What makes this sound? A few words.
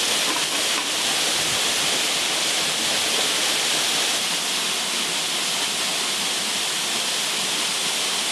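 waterfall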